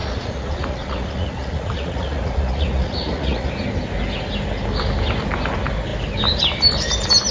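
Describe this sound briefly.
Small birds chirping in three bouts of quick, repeated high notes, with a few rising whistles between them, over a steady low background rumble.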